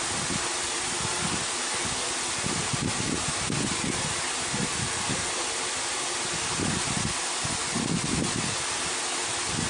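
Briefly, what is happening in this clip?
Soft, irregular rustling and light bumps of hands and yarn handled close to the microphone as a strand of black yarn is wrapped tightly around a braided yarn tie, over a steady faint hiss.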